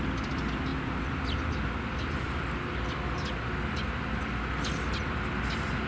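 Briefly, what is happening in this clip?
Open-air ambience: a steady low rumble with many short, high bird chirps scattered through it.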